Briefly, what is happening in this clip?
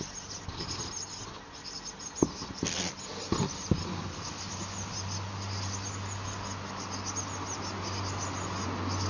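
Outdoor background sound.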